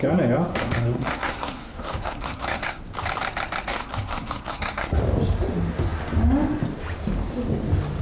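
Still-camera shutters firing in rapid bursts, several clicks a second overlapping from more than one camera, as press photographers shoot a posed handshake. The clicking stops about halfway through, and low voices follow.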